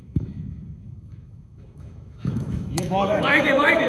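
A dull thump about half a second in, then near three seconds the sharp crack of a cricket bat hitting the ball. Voices start calling out right after the hit.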